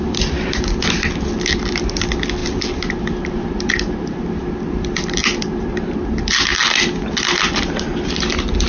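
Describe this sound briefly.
Foil wrapper of a Topps Gypsy Queen baseball card pack being torn open and crinkled by hand.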